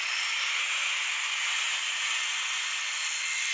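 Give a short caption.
Angle grinder with a cutoff wheel cutting through a round metal bar clamped in a vise. A few knocks of handling come first.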